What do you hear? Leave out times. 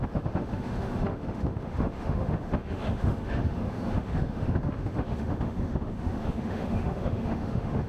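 Steady running rumble and rattling of a moving Indian passenger train, heard from inside the coach, with passengers' voices mixed in.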